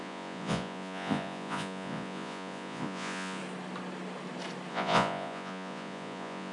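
Scattered clicks and knocks of hands working on a Stihl MS 250 chainsaw's plastic housing while taking a part off to reach the spark plug, over a steady low hum. The loudest knock comes about two-thirds of the way through.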